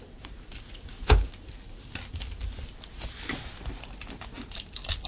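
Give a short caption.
Trading card pack wrappers being torn open and crinkled while cards are handled, with a few sharp taps as things are set down.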